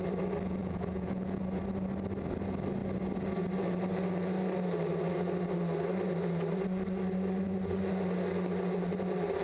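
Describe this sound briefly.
Multirotor's electric motors and propellers humming steadily, heard close up from the camera mounted on the craft.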